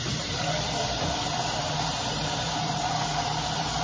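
Kitchen faucet running steadily into the sink as raw chicken pieces are rinsed under the stream.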